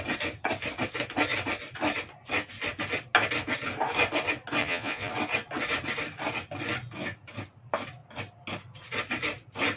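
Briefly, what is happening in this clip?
Pestle (ulekan) grinding garlic into a paste on a cobek mortar.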